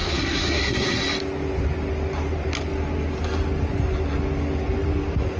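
Cordless drill running steadily under load, boring through a fiberglass boat deck, with a sharp knock about five seconds in.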